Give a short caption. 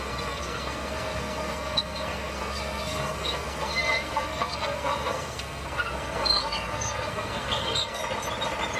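Shantui DH17C2 crawler bulldozer working: its diesel engine runs steadily under load and its steel tracks clatter as it pushes sand.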